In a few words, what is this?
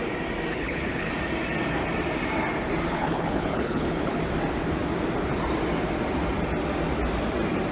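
subway train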